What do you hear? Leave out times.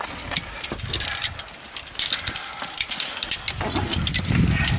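Climbing hardware being handled: scattered clicks and clinks of carabiners on a harness.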